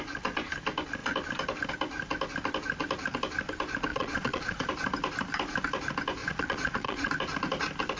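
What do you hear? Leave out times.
Willcox & Gibbs single-thread chain-stitch sewing machine stitching fabric as it is turned by its handwheel.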